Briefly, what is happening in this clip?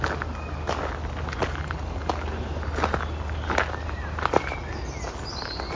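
Footsteps on a gravel path, irregular crunching steps of someone walking, with a few high bird chirps now and then.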